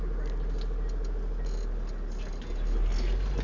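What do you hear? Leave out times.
Safari minibus pulling away and driving, heard from inside the cabin.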